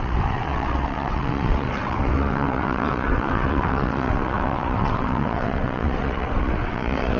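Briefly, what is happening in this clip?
City street traffic: cars passing close over cobbles, with a steady low rumble.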